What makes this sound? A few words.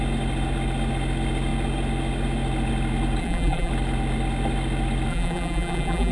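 truck engine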